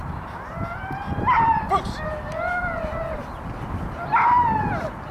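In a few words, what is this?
dog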